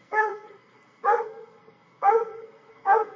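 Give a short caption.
A dog barking during rough play with another dog.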